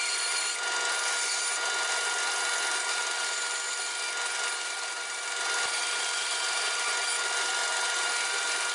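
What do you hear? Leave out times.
Bandsaw running and cutting a curve through a wooden board, a steady saw noise with a faint hum of fixed tones.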